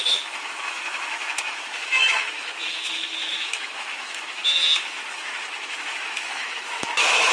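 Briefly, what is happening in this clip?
Mushroom pakoras deep-frying in a large iron kadai of hot oil, a steady sizzle and bubbling, with a few short horn-like toots from the street.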